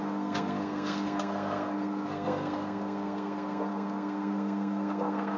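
Hinari microwave oven running with a steady electrical hum, with a few faint crackles from a circuit board arcing and burning inside the cavity.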